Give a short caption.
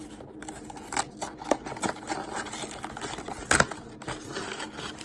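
A cardboard box of hockey-card packs being opened by hand, with scratching and scraping of cardboard and wrapper.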